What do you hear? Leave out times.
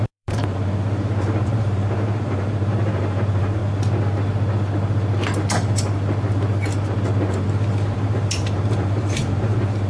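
A steady low electrical hum.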